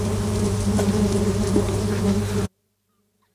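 Swarm of bees buzzing in a steady low hum that cuts off suddenly about two and a half seconds in.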